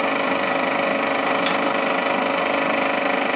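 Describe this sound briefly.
Steady motor hum from the blacksmith's homemade power hammer setup.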